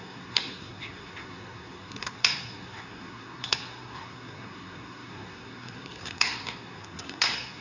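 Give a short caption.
Kitchen knife striking a wooden cutting board while slicing carrot and green capsicum: about half a dozen separate sharp knocks at an uneven pace, over a steady low hum.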